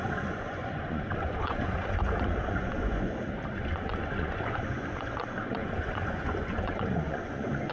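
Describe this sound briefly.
Scuba divers breathing through regulators, heard underwater through the camera housing.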